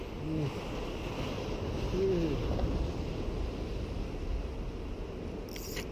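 Steady rush of sea surf with wind buffeting the microphone. A brief sharp rattle comes about five and a half seconds in.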